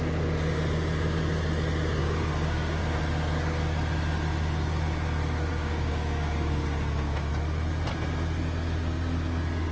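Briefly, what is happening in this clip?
Caterpillar 953 track loader's diesel engine running steadily while it pushes stumps and debris.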